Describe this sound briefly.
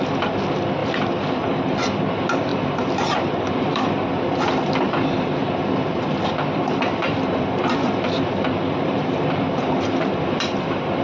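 Steel ladle stirring soya chunks in thick tomato masala in a metal pot, scraping and clinking against the pot's sides again and again.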